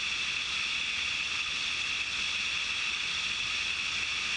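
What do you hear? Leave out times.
Steady hissing rush of airflow and engine noise from a small airplane in level flight, picked up by a camera mounted out on the wing.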